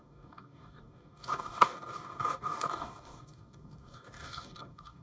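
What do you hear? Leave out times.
Close-up chewing of McDonald's fries.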